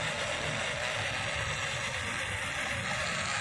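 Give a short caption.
MN99S 1:12 RC crawler's electric motor and gearbox whining as it drives over dirt, the pitch wavering with the throttle.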